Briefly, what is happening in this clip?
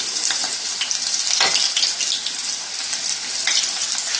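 Masala-coated chicken pieces deep-frying in hot oil in a metal kadai: a steady bubbling sizzle with crackles. A few sharp clinks, about four, from the perforated metal skimmer as the pieces are turned.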